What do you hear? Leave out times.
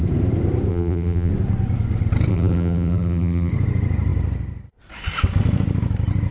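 Motorcycle engine running at low street speed, its pitch rising and falling with the throttle.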